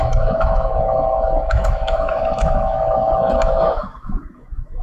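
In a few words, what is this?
lawn mower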